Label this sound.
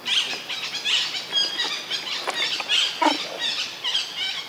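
animal calls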